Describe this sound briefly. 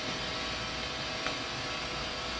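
Steady rushing noise of industrial plant machinery, with a faint steady hum running through it.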